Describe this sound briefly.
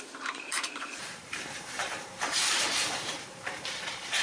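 Hand-tool work on a small wooden jig: a wooden block handled on the bench and screws driven into it with a hand screwdriver, giving a string of irregular clicks, knocks and scraping strokes.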